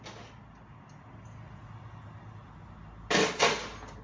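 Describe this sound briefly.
A hammer knocking on the steel of a mat washer during work on its stuck drive pulley.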